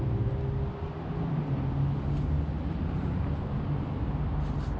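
Road traffic on a city street: car engines running as vehicles drive past.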